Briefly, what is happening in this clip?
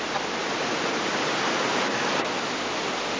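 Steady rushing of flowing water, even and unbroken.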